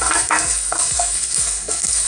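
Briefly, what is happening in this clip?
Spatula stirring and scraping chopped onions, garlic and cumin frying in oil in a non-stick kadhai, over a soft steady sizzle.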